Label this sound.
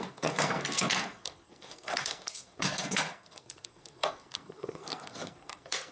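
plastic packaging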